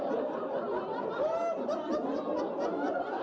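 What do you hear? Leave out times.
A group of adults laughing together, many voices overlapping without a break: the deliberate, exercise-led laughter of a laughter yoga session.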